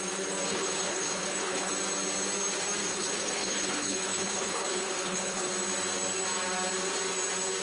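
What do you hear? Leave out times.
Hexacopter's electric motors and propellers running steadily while it hovers, a steady buzzing whine with several pitches at once.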